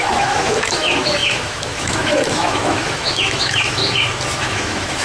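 Ducklings peeping: short, high, falling peeps in little clusters of two or three, with scattered small clicks and splashes from the water.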